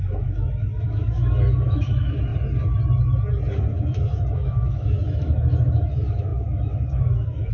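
Low steady rumble of a bus on the move, heard from inside, growing louder a second or two in, with a faint thin whine that rises and then holds through the middle.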